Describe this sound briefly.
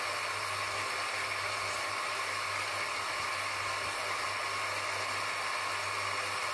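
Electric bench grinder running steadily, a small nagasui agate stone on a stick held against its spinning abrasive wheel for shaping and polishing: a steady motor hum under an even grinding hiss.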